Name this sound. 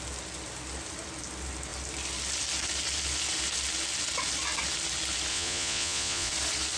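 frying pan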